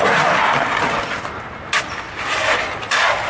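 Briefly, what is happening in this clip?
A shovel scooping wet concrete and dumping it into a steel wheelbarrow.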